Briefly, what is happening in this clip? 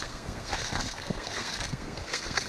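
Fast mountain river water rushing and splashing over stones, a steady noise with scattered splashes, and wind buffeting the microphone.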